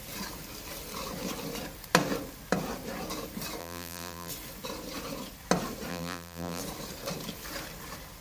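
Ground spices, browned onions and ginger-garlic sizzling in ghee in a metal karahi while a metal spoon stirs and scrapes through them, with a few sharp clinks of the spoon against the pan. This is the masala frying (bhunai) stage.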